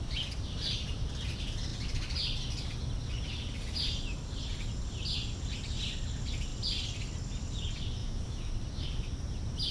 Early morning, Frauhiger Homestead Farm, Wells County, IN. Recorded at an Arts in the Parks Soundscape workshop sponsored by the Indiana Arts Commission and the Indiana Department of Natural Resources.
Indiana, USA